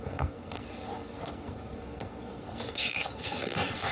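A picture-book page being turned by hand: a small tick of handling near the start, then a rustling swish of paper from about three seconds in.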